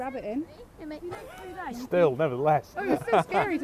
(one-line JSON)
{"title": "Efford Walk Two: Rabbiting man - Rabbiting man", "date": "2010-09-24 16:30:00", "latitude": "50.39", "longitude": "-4.10", "altitude": "82", "timezone": "Europe/London"}